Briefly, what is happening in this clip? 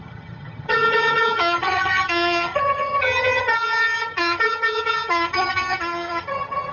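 A bus's telolet horn, a Basuri multi-tone air horn, playing a fast tune of short notes that hop up and down.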